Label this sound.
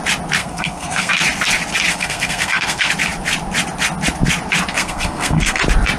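brush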